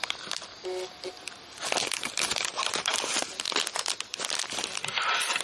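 Thin clear plastic bag crinkling and crackling as it is handled and pulled open around a small toy figure, in quick irregular crackles.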